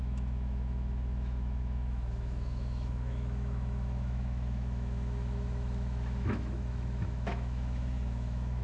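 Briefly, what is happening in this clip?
Mini excavator's diesel engine running steadily under load as its bucket digs a trench, with several short scrapes and clanks from the bucket working the soil and gravel.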